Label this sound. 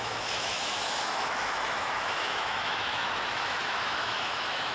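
river water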